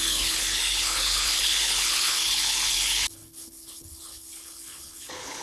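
Handheld steam cleaner hissing steadily as its cloth-wrapped nozzle is worked over an Alcantara dashboard, cutting off suddenly a little over two and a half seconds in. After that, quieter rubbing of a hand over the suede surface.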